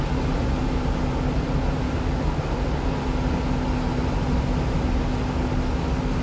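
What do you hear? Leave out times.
Steady road and engine noise heard inside a 1-ton refrigerated box truck's cab at highway speed, with tyre hiss from the wet road surface under a constant low hum.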